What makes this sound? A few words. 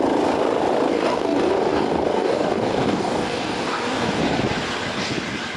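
helicopter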